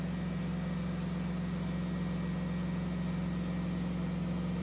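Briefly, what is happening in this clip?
Chevrolet 5.3 L LS V8 running on brake cleaner instead of gasoline, holding a steady engine speed on a chassis dyno.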